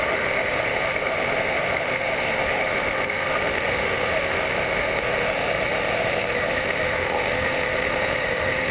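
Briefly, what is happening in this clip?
A 66/80cc Chinese two-stroke bicycle engine kit running under way.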